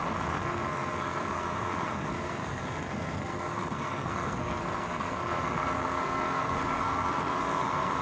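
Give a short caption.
Motorcycle engine running at road speed under a rush of wind and road noise, heard from on board.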